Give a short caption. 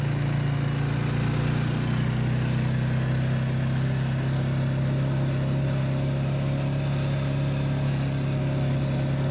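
All-terrain vehicle (quad) engine running steadily while being ridden.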